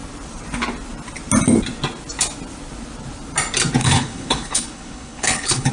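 Scattered light clicks and knocks at irregular spacing, like small hard objects being handled and set down, the loudest about one and a half, three and a half and five and a half seconds in.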